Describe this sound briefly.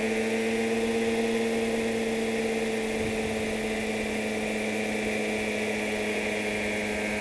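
Radio-controlled Thunder Tiger model helicopter in an MD 369 scale body spooling up.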